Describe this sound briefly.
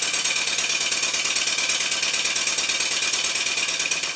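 Stuart 5A model steam engine running fast on compressed air: a rapid, even stream of exhaust beats with a bright hiss. It is being run to judge its valve timing after an adjustment of the eccentric.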